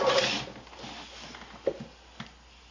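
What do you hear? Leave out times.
Someone settling in at a desk.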